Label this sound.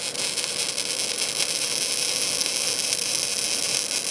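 welder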